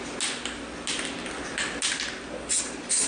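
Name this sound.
spray paint can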